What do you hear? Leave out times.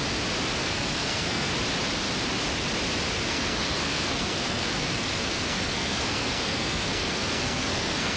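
Steady rush of airflow over a wing-mounted camera in flight: a loud, even hiss that doesn't change, with no engine or propeller tone standing out.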